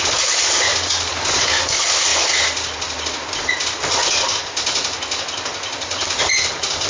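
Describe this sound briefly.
Cabin noise inside a Chevrolet 4500/ARBOC minibus with a GM Duramax 6.6L diesel: engine hum and loud, uneven body rattles while it drives.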